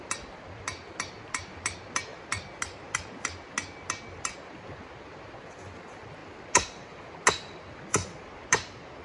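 Hammering: about a dozen quick, light strikes with a faint metallic ring, about three a second, then after a pause five louder blows.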